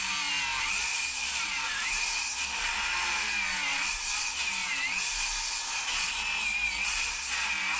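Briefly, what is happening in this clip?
Milwaukee circular saw cutting through a weathered locust fence post, the blade whining steadily under load.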